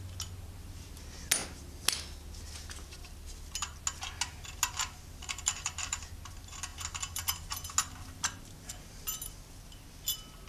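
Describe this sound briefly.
Metal-on-metal clicks and clinks of a wrench working the bolts of a flywheel being installed on a Subaru EJ22 engine.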